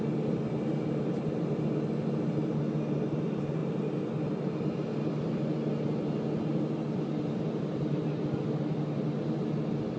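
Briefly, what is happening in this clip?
Cabin noise of a Boeing 737-500 in flight: the steady drone of its CFM56 turbofan engines and the rush of air.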